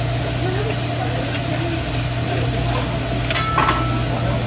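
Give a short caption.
Meat and vegetables sizzling on a hibachi flat steel griddle as the chef stirs and turns them with metal spatulas, over a steady low hum.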